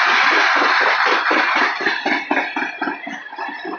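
Steel wheels of empty oil tank cars rolling past on the rails: a quick rhythmic run of short squeaks and clicks, several a second, fading away toward the end.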